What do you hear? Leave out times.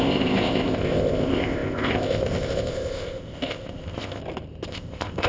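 Freebord's wheels rolling fast over asphalt, a rough steady rumble heard from a camera mounted low on the board.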